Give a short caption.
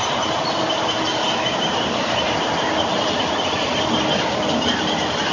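Marsh ambience: a steady hiss with a constant high buzz, dotted all through with many short, high bird chirps.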